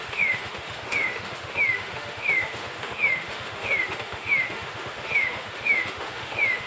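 An animal call, a short falling chirp repeated evenly about one and a half times a second, over the steady hiss of heavy rain.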